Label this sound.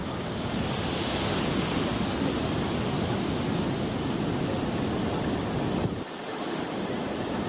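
wind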